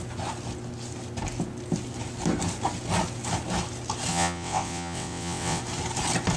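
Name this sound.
stirring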